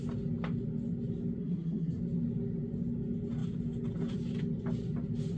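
Paper pages of a sketchbook rustling and brushing as a page is turned by hand, with a few soft rustles in the second half and the fullest one about five and a half seconds in, over a steady low background hum.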